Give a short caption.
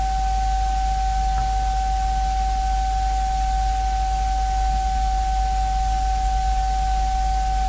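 A faint, steady pure tone held at one pitch throughout, over a low hum, with a few soft knocks.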